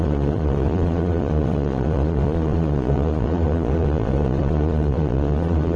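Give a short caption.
Steady in-flight cabin noise of a jet airliner: a constant low engine and airflow roar.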